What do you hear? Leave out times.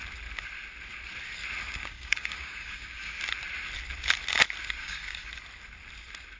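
Strong wind buffeting a head-mounted action camera's microphone, over the splash and slosh of choppy sea water around a paddled sea kayak.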